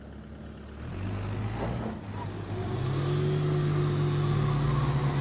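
Tractor and Mahindra Scorpio engines revving up under load as the two vehicles pull against each other on a tow rope. The engine note steps up and grows louder about a second in, and again about three seconds in.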